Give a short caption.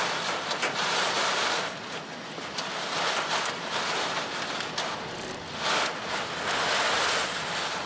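Heavy wind-driven rain and gusting wind around a moving car, with tyres hissing on the wet road, heard from inside the car; the rain of a tornado's rain-wrapped core.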